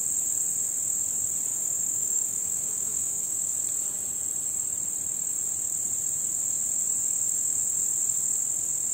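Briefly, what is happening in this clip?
Crickets in summer grass chirring as a steady, continuous high-pitched trill.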